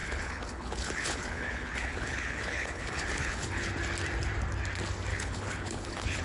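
Several crows cawing over and over, an agitated mobbing commotion, with scattered clicks of footsteps on the forest floor.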